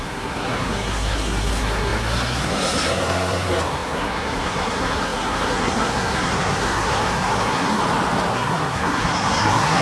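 Steady rumble of heritage passenger carriages rolling away on the rails at a distance, swelling a little near the end.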